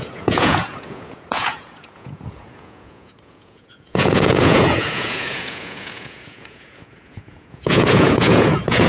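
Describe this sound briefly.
Aerial fireworks going off. A big burst opens.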